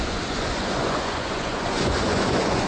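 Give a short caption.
Surf washing onto the beach, a steady rushing noise, with wind buffeting the microphone.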